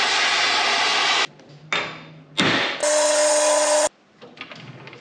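Workshop metalworking tool sounds cut together in quick succession. A loud harsh noise stops abruptly after about a second and a half, a sharp strike rings off, and a second loud noise carrying a steady whine lasts about a second. Faint clicks follow.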